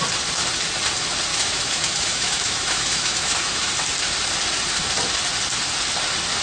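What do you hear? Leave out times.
Chopped mushrooms and bell peppers sizzling steadily in a little oil in a nonstick frying pan, a fine crackling hiss.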